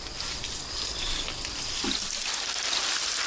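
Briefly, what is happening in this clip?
Insects trill steadily as a high, thin, constant drone.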